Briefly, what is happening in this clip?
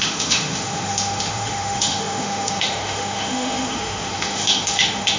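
Mustard seeds and cumin sizzling in hot oil for a tadka.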